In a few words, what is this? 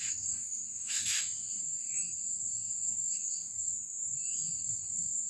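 insect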